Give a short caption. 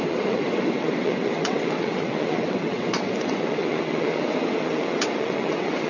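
Steady cabin noise inside a Boeing 737-800 taxiing: an even rumble and hiss from the engines at low power and the cabin air, with a few sharp ticks now and then.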